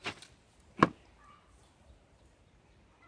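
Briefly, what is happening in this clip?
Handling noise from hands working a guava cleft graft: three short, sharp clicks or scrapes in quick succession.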